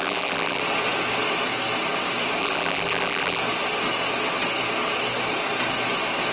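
Belt-driven drive system of an antique lathe running in first gear: motor, V-belts, pulleys and gearbox whirring and rattling steadily, with a low rhythmic pulse.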